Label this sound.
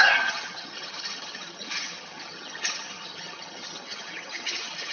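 rooster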